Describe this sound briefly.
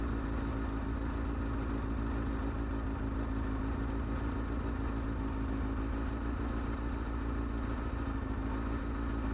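Sport motorcycle engine idling steadily, with an even, unchanging hum.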